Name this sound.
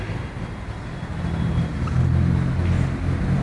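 rumble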